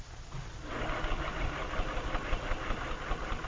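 Electric sewing machine running, stitching a seam with a fast, even rattle that starts about half a second in. A short knock comes just before it.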